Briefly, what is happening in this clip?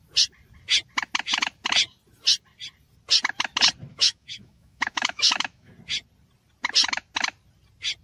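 Recorded bird-trapping lure calls of moorhen and snipe played together.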